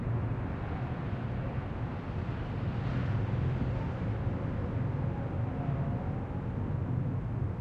City Terrace Night 2
Night in Athens from a terrace. This is the stereo version of a DMS recording.
night, bus, field-recording, traffic, ambience